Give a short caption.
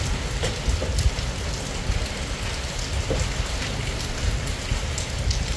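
Steady rain falling on hard surfaces, a constant hiss dotted with many small drop ticks.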